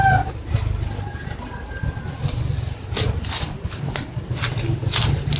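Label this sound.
rooster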